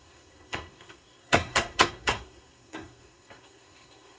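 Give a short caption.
Wire potato masher knocking against a metal pot of mashed potatoes: a light tap.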